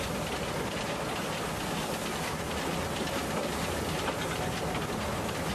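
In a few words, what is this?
steam train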